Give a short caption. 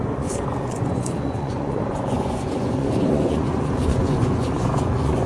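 Steady low rumble with a faint hum, machine-like.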